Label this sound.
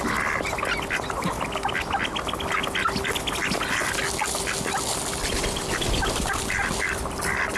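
duck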